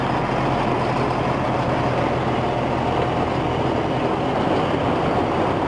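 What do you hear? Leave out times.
Diesel engine of a 1996 Freightliner semi tractor running steadily as the truck pulls a hopper trailer slowly past.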